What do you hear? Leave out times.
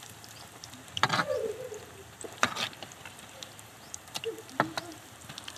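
Pakoras sizzling in hot oil in an iron karahi as they are turned, with a metal slotted spoon clinking and scraping against the pan a few times.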